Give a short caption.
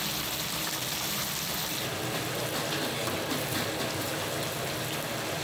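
Hot oil sizzling and crackling in a deep fryer around battered pieces, with wire mesh strainers dipping through the oil.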